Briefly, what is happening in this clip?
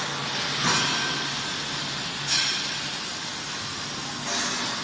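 Factory-floor noise in a robotic welding workshop.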